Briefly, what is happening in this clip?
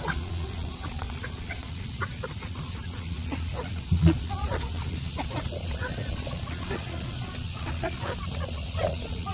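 A small flock of hens clucking softly and intermittently while foraging, over a steady high-pitched insect drone.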